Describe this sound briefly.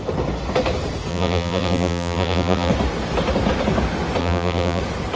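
JR Shikoku 8000 series electric limited express, five cars, passing at speed.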